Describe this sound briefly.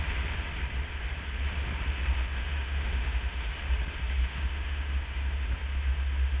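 Motorcycle riding at road speed, heard as steady wind rush and low buffeting on the camera microphone with the engine running underneath.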